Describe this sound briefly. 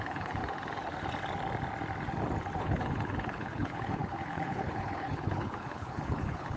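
Motorcycle engine running on the move, with wind rumbling on the microphone.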